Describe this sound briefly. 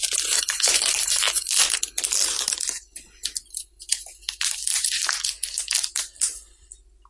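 Gold foil wrapper of a chocolate bar being torn and crinkled open, with dense crackling close to the microphone.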